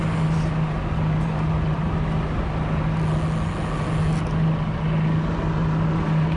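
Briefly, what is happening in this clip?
Mercury outboard motor running steadily at trolling speed: a constant engine hum over the rushing churn of its wake water.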